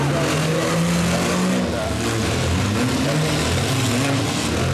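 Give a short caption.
Engines of several demolition derby trucks and vans revving up and down over one another as they drive and ram in the arena, loud throughout.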